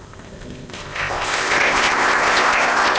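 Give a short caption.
Church congregation and choir applauding.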